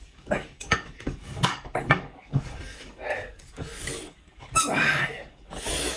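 Close-miked mukbang eating sounds: wet chewing and lip smacks, with a few louder noisy slurps of noodles around the middle.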